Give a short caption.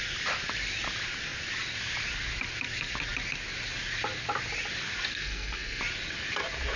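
Water boiling in a metal cup pot over a small wood-gas stove, a steady hissing patter.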